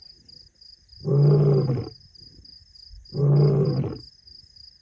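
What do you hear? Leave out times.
Lion roaring at night.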